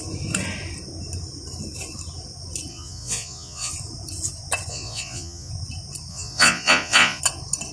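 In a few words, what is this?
hand trowel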